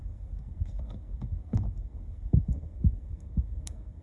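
Fingertips and fingernails tapping and clicking on the small plastic battery connector and cable inside an open Framework laptop while working the connector loose: faint, irregular little clicks.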